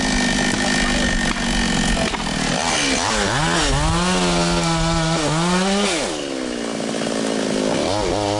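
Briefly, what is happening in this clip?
Petrol chainsaw cutting up fallen tree trunks. Its engine revs up and drops back again and again, the pitch climbing and falling with each cut, with steadier idling stretches between.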